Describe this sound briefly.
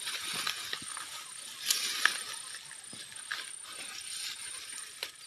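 Tall grass and dry stems rustling against someone crawling through them, with light irregular crackles and snaps.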